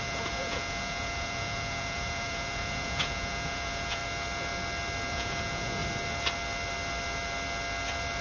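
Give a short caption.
A steady electrical hum made of several high, unchanging tones, with a few faint ticks scattered through it.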